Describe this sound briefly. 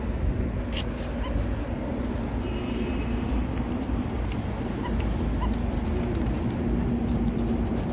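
A meerkat digging in sandy soil, scratching and snuffling at the dirt in scattered short bursts, over a steady low hum.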